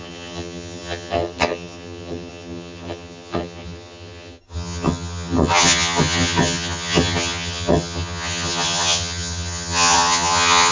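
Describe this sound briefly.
Pancake batter frying in a non-stick pan: a faint sizzle with scattered small pops and crackles.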